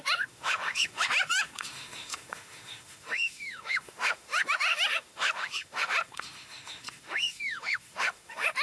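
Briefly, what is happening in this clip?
Black-billed magpie giving begging calls.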